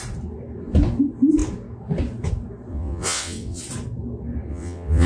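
Kitchen handling noises around a wooden upper cabinet being opened: a string of light knocks and clicks, a short rustle about three seconds in, and a louder thump near the end.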